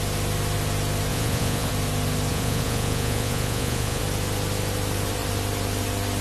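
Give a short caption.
Steady electrical hum and hiss with nothing else in it: the noise floor of a silent film's tape transfer.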